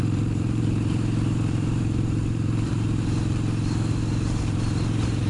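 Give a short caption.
Harley-Davidson V-twin motorcycle engine running steadily at cruising speed, its pitch holding level throughout.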